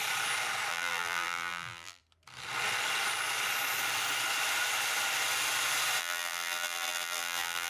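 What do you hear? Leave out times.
A few light metal clicks and knocks as parts are fitted onto the shaft.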